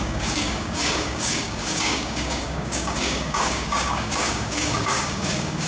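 Rhythmic scraping strokes of a hand kitchen tool on a raw vegetable over a ceramic bowl, about two strokes a second, each a short hissy rasp.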